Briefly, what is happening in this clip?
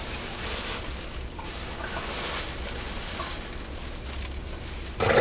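Kitchen tap running into a sink, the stream splashing over and through a woven rice-washing basket being soaked before use.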